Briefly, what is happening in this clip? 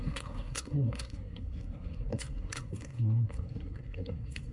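Close-up mouth sounds of a person chewing and biting into sticky braised pork: wet smacking clicks throughout, with a few short hummed murmurs.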